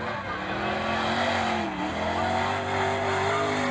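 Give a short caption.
Drift cars sliding in tandem, engines held at high revs with tyres squealing.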